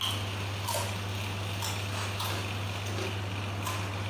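A handful of small, sharp clicks at irregular intervals over a steady low hum; the first click is the loudest.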